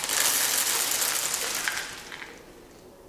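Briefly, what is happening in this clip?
Dry dog kibble raining down and scattering across a hardwood floor.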